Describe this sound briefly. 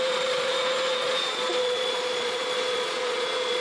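Vacuum cleaner running through its hose and wand.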